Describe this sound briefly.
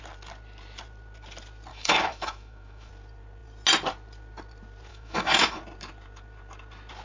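A steel toggle clamp and small metal parts clicking and clinking as they are handled and set down on a steel welding table, with a few sharp knocks among them.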